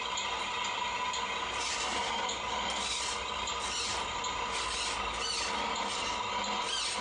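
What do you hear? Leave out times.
Tamiya radio-controlled truck manoeuvring with its pallet-laden trailer: a steady whine from its electric drive, with repeated short scraping squeaks scattered through it, typical of tyres scrubbing while the multi-axle rig turns.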